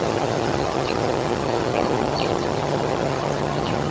Barwiny, Ruiny - House ruins outside, far from village
13 October 2009, ~15:00